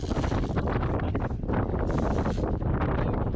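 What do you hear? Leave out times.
Strong wind buffeting the microphone on a boat at sea, a constant low rumble with gusts of hiss that come and go.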